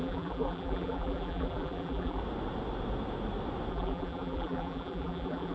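Steady flight-deck noise of an Airbus A300-600 in descent: an even, unbroken rush of air and machinery hum that holds level throughout.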